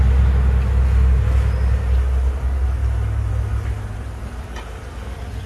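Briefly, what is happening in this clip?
Honeybees buzzing around a dense cluster crowded on a hive's entrance, over a steady low hum.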